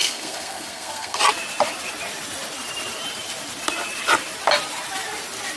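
Steel ladle scooping thin batter and clinking against a steel tumbler and steel bowl: about six sharp metal clinks over a steady faint hiss.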